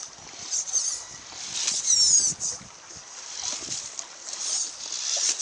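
Red Cat Rockslide RS10 RC rock crawler's electric motor and gearbox whining as it crawls over rocks, the pitch rising and falling with the throttle; it is loudest two to two and a half seconds in and again near the end. Small knocks of the tyres and chassis on the rocks come in between.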